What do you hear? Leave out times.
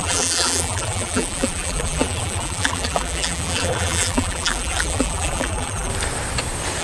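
Close-up eating sounds.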